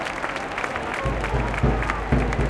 11 setembre 2021 drama in inde independencia visca la terra lliure els segadors
segadors, inde, visca, terra, els, 11, lliure, setembre, independencia, la, 2021